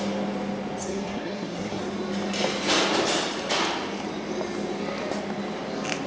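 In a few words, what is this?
room ambience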